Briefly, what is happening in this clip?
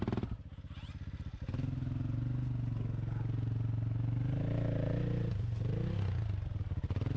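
Enduro dirt bike engine revving up and down repeatedly.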